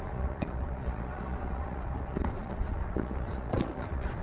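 Tennis ball impacts during play: a light knock about half a second in, a couple of soft knocks later, and one loud, sharp racket-on-ball crack shortly before the end, over a steady background hiss.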